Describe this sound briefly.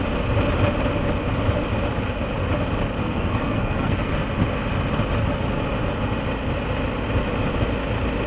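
BMW F650GS Dakar's single-cylinder engine accelerating.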